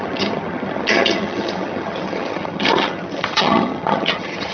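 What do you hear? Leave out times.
Scattered sharp clicks and clunks with pauses between them, from hands working on a riding lawn mower, including its ignition key being turned. No engine cranks or runs; the battery is reported as shot.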